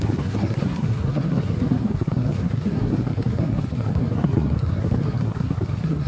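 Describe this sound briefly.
Steady low rumble of a car driving along a road, road and wind noise heard from inside the car.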